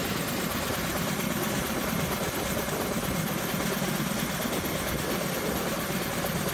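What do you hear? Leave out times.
Kaman K-MAX intermeshing twin-rotor helicopter, with its single turboshaft engine, hovering with a load on its longline. Its rotors and turbine run loud and steady throughout.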